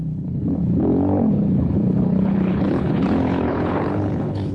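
Suzuki LTR 450 quad's single-cylinder four-stroke engine under throttle through a corner: the revs dip, climb again about a second in and hold steady, with a rushing noise building from about three seconds in.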